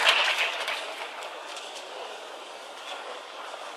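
Audience applause that dies away about a second in, leaving a steady background hubbub of the crowd.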